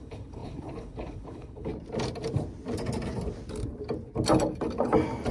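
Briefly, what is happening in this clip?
Irregular clicks, knocks and rattles of hands working parts inside a combi boiler as a retaining clip is prised out of the pipework.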